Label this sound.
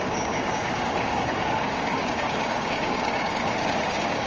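diesel locomotive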